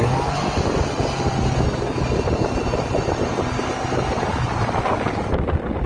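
Off-road vehicle engine running steadily under load while it tows another off-roader through deep snow on a rope, with wind on the microphone. A little before the end the sound cuts to a duller rumble.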